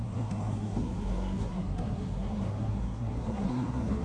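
JAC light cargo truck's engine running steadily at low speed, heard from inside the cab, with the engine note rising a little and falling back about three and a half seconds in.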